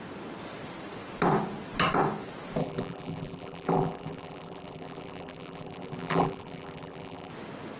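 Steel parts of a lathe spindle hand crank clinking against each other as the crank arm is fitted onto the shaft and handled: about six sharp metallic clicks at irregular spacing, a few with a short ring.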